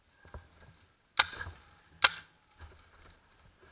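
Two sharp pops of a paintball marker firing, just under a second apart, with fainter knocks and soft low thuds around them.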